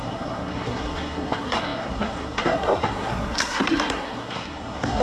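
Roller hockey play: skate wheels rolling on the rink surface with a steady low rumble, broken by several sharp clacks of sticks and puck, the loudest a little past the middle and just before the end.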